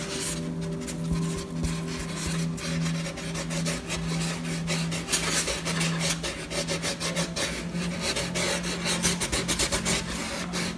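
Paintbrush rubbing and scrubbing paint onto a rough, textured painting surface: a run of short, scratchy strokes, fairly faint, over a steady low hum.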